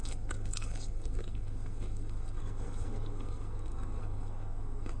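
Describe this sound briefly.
Close-up biting and chewing of pieces of Ural clay soaked in blue Uzbek clay, with irregular sharp crunches and wet chewing. A steady low hum runs underneath.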